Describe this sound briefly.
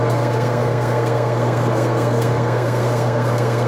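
Steady low mechanical hum, unchanging throughout, with a few faint soft ticks scattered over it.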